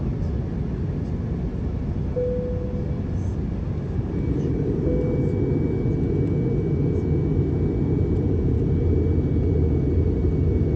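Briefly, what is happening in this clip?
Airliner cabin noise.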